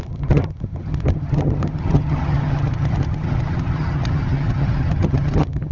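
Wind buffeting the camera's microphone: a loud low rumble that surges and flutters in gusts. It masks any sound of the city below.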